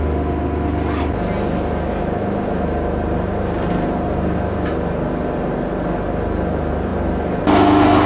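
Houseboat engine running with a steady drone, muffled inside the cabin. Near the end it turns suddenly louder and clearer out at the stern, with the rush of churning wake water over the engine.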